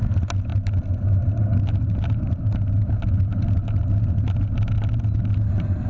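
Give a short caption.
Steady wind and trail rumble picked up by a handlebar-mounted camera on a bike being pulled fast along a dirt trail by sled dogs.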